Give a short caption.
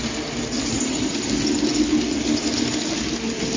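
N-scale model train running steadily on its track: the BB304 model locomotive's small electric motor whirring, with the wheels running over the rails.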